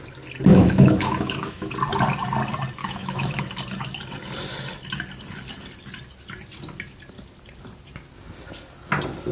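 Thin stream from a water filter's drinking-water faucet running into a glass, with a sharp knock about a second in. The trickle fades away over the next few seconds.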